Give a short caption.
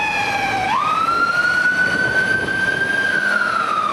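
Scania fire engine's siren on a wail: a quick rise to its top pitch.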